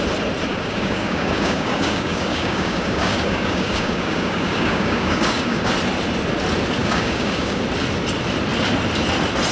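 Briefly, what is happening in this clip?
Freight train of bogie tank wagons rolling past at close range: a steady rumble of steel wheels on rail, with repeated clicking as the wheelsets cross the rail joints.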